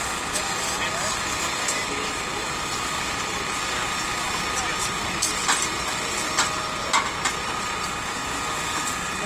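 Steady engine drone, typical of a portable hydraulic power unit running to drive rescue tools, with several sharp metallic clanks a little past the middle.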